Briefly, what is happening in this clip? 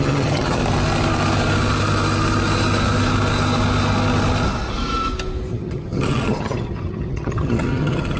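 Automatic bean-to-cup coffee machine making a coffee.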